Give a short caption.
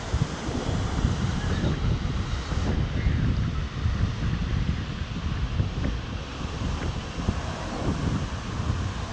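Wind buffeting the microphone over the steady wash of strong surf breaking on a sandy beach.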